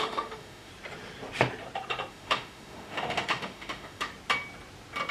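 Gear train of a reproduction Antikythera mechanism being turned by hand, giving a run of irregular clicks and ticks. The mechanism is not working well: its sun and moon pointers are not turning as they should.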